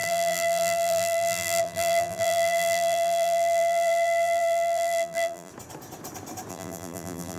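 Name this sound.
steam whistle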